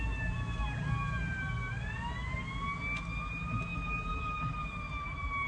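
Emergency vehicle siren wailing in a slow sweep, heard from inside a car: the pitch falls for a couple of seconds, then rises and slowly falls again, with a brief run of quick fainter chirps about two seconds in. A low rumble lies underneath.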